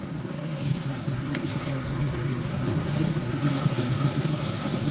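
Ribeye steaks sizzling on a very hot cast iron griddle plate as they are flipped with metal tongs, with a few light tong clicks. A steady low hum runs underneath.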